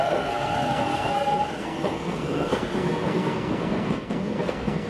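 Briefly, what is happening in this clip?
Tobu 50000 series electric train pulling away from the platform. Its inverter and traction motors whine in steadily rising tones.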